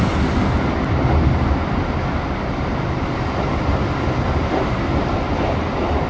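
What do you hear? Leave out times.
Sea waves surging in and breaking over a rocky shore: a continuous rushing wash of surf with a deep low rumble underneath.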